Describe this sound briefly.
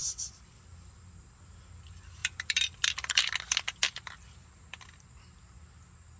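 Aerosol spray paint can handled and shaken.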